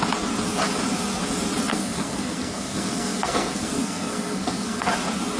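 Crinkle-cut fries frying in shallow oil in a pan, the oil sizzling and crackling steadily. Several sharp clinks as a metal spoon knocks against the pan while the fries are scooped out.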